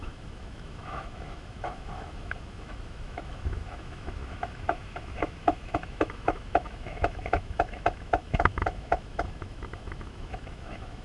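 A run of short, sharp clicks picked up underwater, about four a second. They are sparse and faint at first, grow dense and loudest through the middle, then thin out.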